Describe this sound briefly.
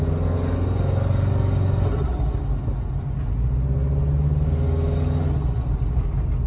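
Turbocharged 2.5-litre flat-four of a 2005 Subaru Forester XT with a VF39 turbo, heard from inside the cabin, pulling through the gears. Its note rises and drops several times between shifts, with the GrimmSpeed bypass valve venting boost as the throttle closes.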